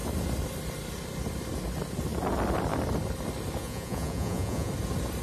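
Low, steady engine rumble of a vehicle moving slowly, with wind rushing over the microphone.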